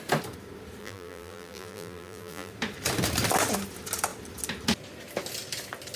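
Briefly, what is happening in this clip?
Live chicken calling.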